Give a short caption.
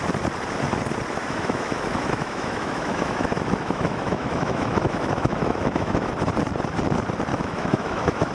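Wind rushing over the camera's microphone on a moving vehicle, mixed with the vehicle's road and running noise: a steady rush that swells a little and eases again, with no clear engine note.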